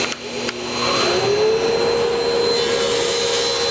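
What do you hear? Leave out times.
Table saw running while cutting a tapered dovetail spline from a wood blank in a sled, blade tilted to 14 degrees.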